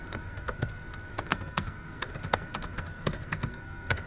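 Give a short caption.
Typing on a computer keyboard: a quiet, irregular run of key clicks. A faint steady whine runs underneath.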